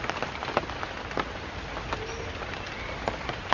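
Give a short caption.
Steady rain falling on foliage, with many separate drops ticking on the leaves.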